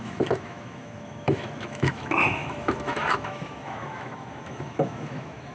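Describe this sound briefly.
Scattered light knocks, clicks and scraping from a new aluminium brake master cylinder being worked by hand onto the brake booster's mounting studs, with the metal brake lines being handled around it.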